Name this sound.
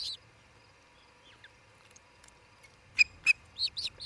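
osprey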